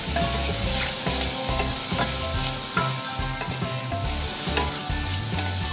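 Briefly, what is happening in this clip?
Sliced sausage frying in butter and olive oil with garlic and onion in a stainless steel pot, sizzling steadily. A wooden spatula scrapes and knocks against the pot again and again as it is stirred.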